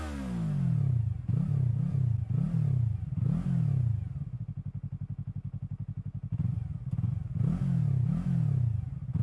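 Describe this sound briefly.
Yamaha YZF-R3's 321 cc parallel-twin engine revved at a standstill through an Akrapovic carbon slip-on exhaust.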